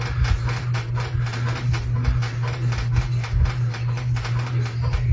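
Encon Monarch ceiling fan running on high speed: a steady motor hum with a rhythmic ticking about four times a second.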